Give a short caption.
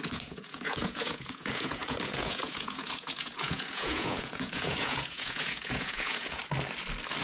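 Clear plastic shrink wrap being torn and peeled off a cardboard product box: a continuous crinkling and crackling in uneven surges, mixed with the box being handled.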